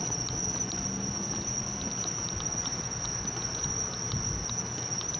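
Night-time chorus of crickets: a steady high-pitched trill that does not let up, with scattered faint clicks and a few soft low thumps of footsteps.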